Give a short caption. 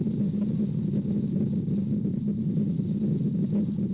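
Wind buffeting the nest-cam microphone.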